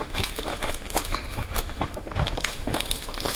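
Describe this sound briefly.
Shells of boiled eggs being cracked and peeled off by hand close to a lapel microphone, a dense run of small crackles and clicks, mixed with chewing.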